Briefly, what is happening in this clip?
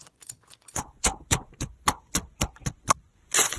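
Slime being squeezed, pressed and stretched by hands, giving rapid crackling and popping clicks.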